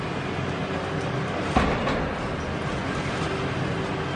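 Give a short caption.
Demolition excavator's engine and hydraulics running steadily under load as its hydraulic crusher jaws bite into a concrete wall.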